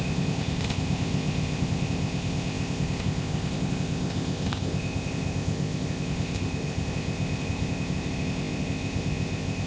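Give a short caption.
Steady low rumble of jet aircraft running on an airport apron.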